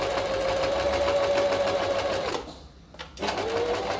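Janome 523H electric sewing machine stitching a narrow rolled hem with its fine-hem foot, the motor running at a steady pitch. It slows and stops about two and a half seconds in, then starts again and speeds back up about a second later.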